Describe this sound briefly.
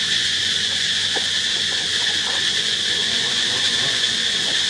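A steady insect chorus: a continuous high-pitched drone with a weaker, lower band beneath it. Faint scattered rustles and clicks sit under it.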